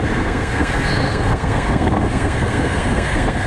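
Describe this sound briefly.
Steady, loud wind rushing over the microphone of a camera riding on a bicycle at race speed, with a few faint, short high chirps over it.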